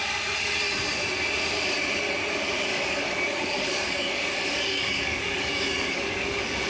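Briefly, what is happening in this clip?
Sydney Tangara electric train passing through the platform at speed without stopping.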